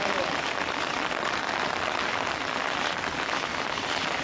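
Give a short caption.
Heavy rain pouring down steadily, a dense, even patter of drops.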